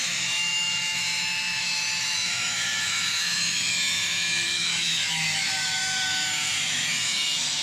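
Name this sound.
power tool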